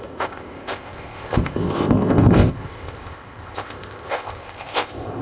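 A minivan's rear sliding door being slid shut: a few clicks, then a rolling rumble that builds to a heavy thud about two and a half seconds in, followed by a few lighter clicks.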